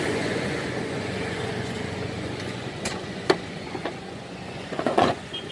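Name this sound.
road traffic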